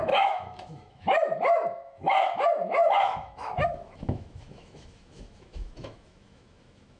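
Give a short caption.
A bulldog barking at a person who has just startled it.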